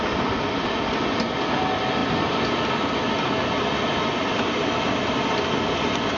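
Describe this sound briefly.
Continuous peanut fryer running: a steady mechanical drone from its motors and moving stainless-steel mesh conveyor belts.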